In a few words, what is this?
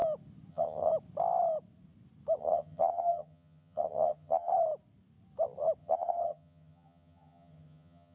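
dove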